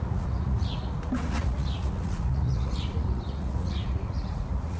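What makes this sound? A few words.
footsteps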